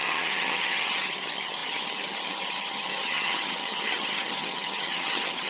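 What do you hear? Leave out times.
Flathead Briggs & Stratton single-cylinder engine driving a homemade belt-drive motorized bicycle at road speed, under heavy wind rush on the microphone.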